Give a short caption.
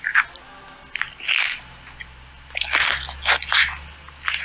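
A tortoise biting and chewing a crisp vegetable strip.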